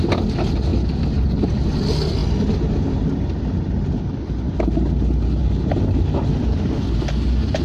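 Steady low rumble of engine and tyre noise from a vehicle driving along a road, with a few faint ticks.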